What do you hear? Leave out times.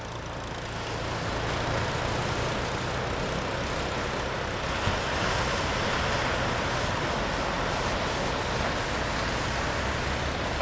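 Steady rushing of small ocean waves breaking and washing up the beach, with a low rumble beneath.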